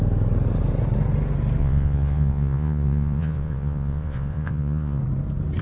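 An engine running steadily in the background, a low drone whose pitch wavers slightly, with a few light clicks over it.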